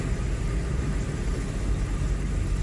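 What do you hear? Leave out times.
A vehicle engine running steadily, heard from inside the cab, as it drives through deep flood water pushing a bow wave, with the wash of water at the front.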